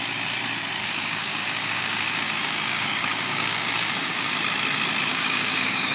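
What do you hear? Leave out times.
Ford 5610 tractor's diesel engine running steadily while it pulls a Krone chain-and-slat round baler picking up hay.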